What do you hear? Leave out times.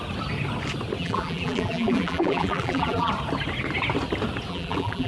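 Ducklings peeping with many short high calls while paddling in a tub of water.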